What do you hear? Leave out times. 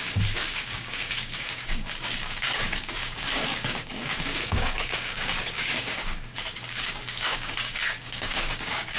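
Foil wrappers of Donruss soccer trading card packs crinkling and crackling as the packs are handled and opened by hand. A few soft low thumps come in now and then.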